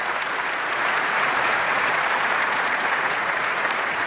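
Audience applauding, a steady clatter of many hands that swells a little in the middle.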